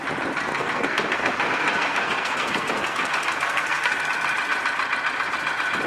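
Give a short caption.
Engines of small Thai-built farm tractors running steadily as they drive along a road, with a steady high whine over the engine note.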